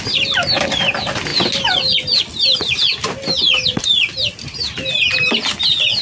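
Chickens cheeping nonstop, a dense run of short, high-pitched falling calls, with a few light clicks from hands working the fish.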